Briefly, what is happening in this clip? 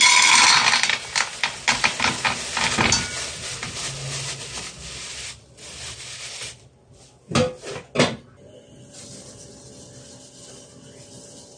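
Cookware handled on a gas hob: a few sharp knocks of a pot and its glass lid being set down, and a plastic freezer bag rustling as frozen cherries are tipped rattling into the pot.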